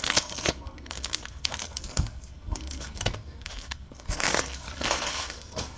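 Foil Topps Chrome trading-card pack wrappers crinkling and crackling as they are handled, in an irregular run of short crackles.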